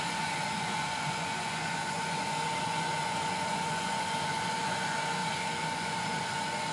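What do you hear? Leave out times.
Electric heat gun running steadily, a rush of blown air with a constant high whine from its fan motor, held to the glass face of a CRT picture tube to heat it.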